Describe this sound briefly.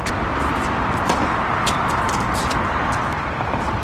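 Two sharp tennis-ball impacts over a steady background hiss.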